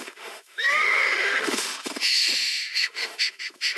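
A horse whinnying several times, with a few sharp knocks near the end.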